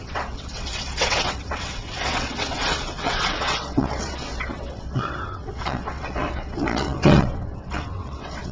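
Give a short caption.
Handling of a DVD case and its plastic packaging: crinkling plastic and scattered knocks and clicks of the case.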